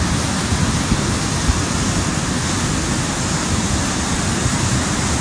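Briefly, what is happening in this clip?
Mountain torrent in flood: fast, muddy floodwater rushing and churning over boulders, a loud, steady rush of water without a break.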